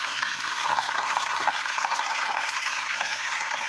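A whole wet artichoke deep-frying in hot oil in a small stainless steel pot: a loud, steady sizzle and crackle as the water from its hot-water soak boils off and spits in the oil.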